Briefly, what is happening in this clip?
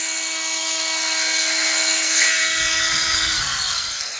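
Electric power tool cutting aluminum bar stock. It starts suddenly with a harsh, bright burst.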